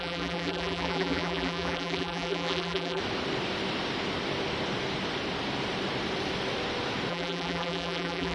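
Steady rushing noise with a faint steady hum underneath, as a CR400AF Fuxing high-speed electric train pulls away from the platform under the station canopy.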